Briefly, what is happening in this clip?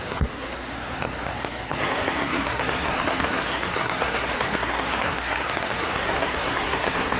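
Steady hiss and crackle of an old film soundtrack, with a few sharp clicks and the noise level jumping up and down at several points.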